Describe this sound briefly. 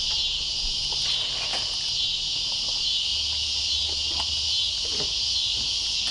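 Loud chorus of evening insects, a dense, steady, high-pitched pulsing drone, with scattered short clicks and knocks and a faint low hum coming and going.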